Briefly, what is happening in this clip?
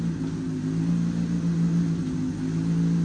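Honda CBR600RR inline-four engine running steadily in third gear.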